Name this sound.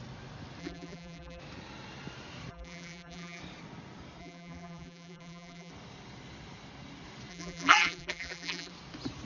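bird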